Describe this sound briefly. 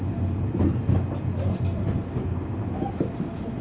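Interior running noise of a Tobu 500 series Revaty electric train, heard from inside the passenger car: a steady low rumble from the wheels and rails.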